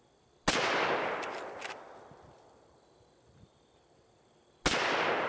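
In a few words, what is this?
shotgun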